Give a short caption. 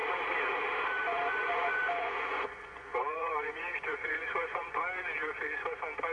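CB radio receiving a weak AM transmission on channel 19: a voice half-buried in loud static hiss.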